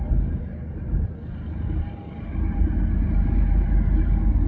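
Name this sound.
diesel locomotive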